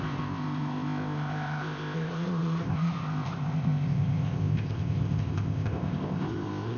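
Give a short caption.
Race car engine heard from inside the cabin on track, revving hard under load. Its pitch climbs steadily and drops back sharply several times, at gear changes and lifts for corners.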